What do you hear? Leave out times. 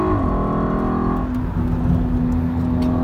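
Audi TT Mk2 heard from inside the cabin while accelerating.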